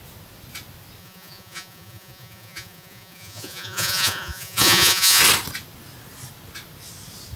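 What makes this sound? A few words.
paper handling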